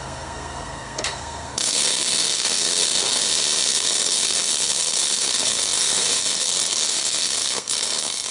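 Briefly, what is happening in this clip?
MIG welder on a steel wagon axle: a steady hum and several sharp clicks as the torch is set in place.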